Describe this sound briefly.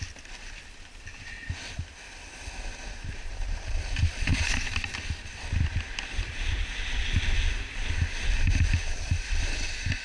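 Snowboard sliding and scraping over snow in a steady hiss, with gusty rumble from air rushing over the camera microphone.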